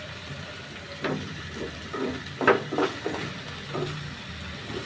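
Metal spatula scraping and knocking against a coated kadai while stirring diced pumpkin in the pan: a quick run of scrapes and knocks from about a second in, the loudest near the middle, then two more single knocks later on.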